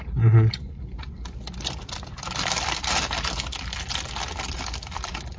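Clear plastic bakery wrappers crinkling and crackling as two people hold and bite into soft buns, denser from about halfway through. A brief hummed "mm" comes just under half a second in.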